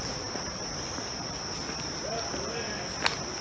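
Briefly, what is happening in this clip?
Steady high-pitched insect chorus, one unbroken buzzing tone.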